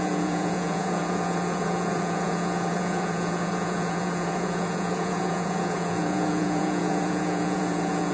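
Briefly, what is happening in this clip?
Mazak Integrex CNC mill-turn machine cutting metal.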